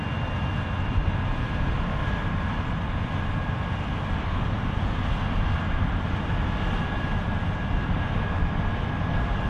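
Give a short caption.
Claas Lexion 8900 combine harvester running.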